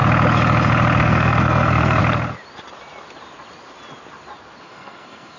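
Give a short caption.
BMW 525tds's 2.5-litre turbodiesel straight-six heard through a straight-piped exhaust. The sound fades as the car drives away.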